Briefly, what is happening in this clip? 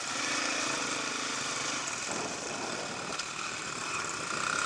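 Small children's dirt-bike engines running steadily, the pitch of the revs shifting now and then.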